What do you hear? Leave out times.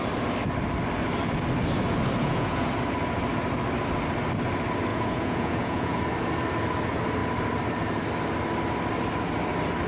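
Triangle folding machine for plastic film bags running, its rollers turning as film feeds through: a steady mechanical running noise with a constant hum.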